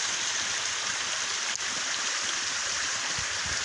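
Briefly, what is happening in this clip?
Creek water running high after heavy rain, rushing steadily over a rock ledge in a small cascade.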